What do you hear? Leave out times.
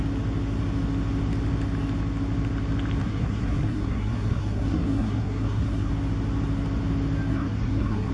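A steady machine drone with a constant hum and a low rumble, unchanging in level or pitch.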